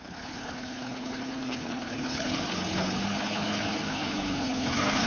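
Lifted 4x4 pickup's engine running under load while crawling over rock, its revs rising and falling, growing louder toward the end.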